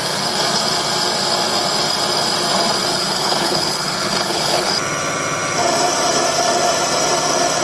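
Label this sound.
metal lathe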